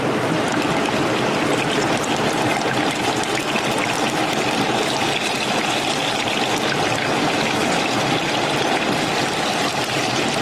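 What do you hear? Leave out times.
Fish pieces deep-frying in bubbling oil in a clay pot.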